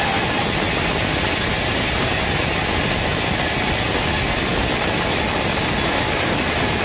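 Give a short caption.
Band sawmill running with its blade cutting lengthwise through a large teak log, a steady, dense machine noise.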